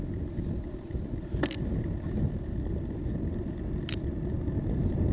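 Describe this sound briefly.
Wind buffeting the microphone on a moving bicycle, with a steady low rumble of tyres on pavement.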